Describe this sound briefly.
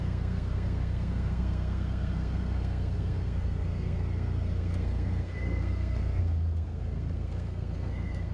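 Side-by-side UTV's engine running steadily as it rolls slowly along a dirt road, with a low drone and a few brief changes in throttle.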